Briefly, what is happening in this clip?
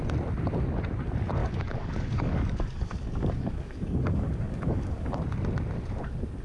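Mountain bike riding fast down a dirt trail: wind rumbling on the bike-mounted microphone, with frequent clicks, knocks and rattles from the bike over the bumps.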